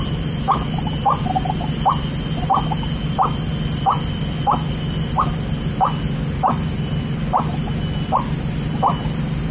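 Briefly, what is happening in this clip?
White-breasted waterhen call played through a Bluetooth speaker as a trapping lure.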